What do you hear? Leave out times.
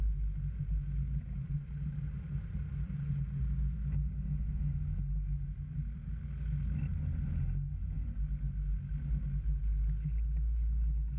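A vehicle driving along a wet, muddy dirt road: steady, loud engine and road noise with a heavy low rumble throughout.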